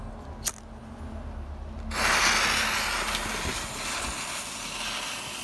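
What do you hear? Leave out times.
Two light clicks.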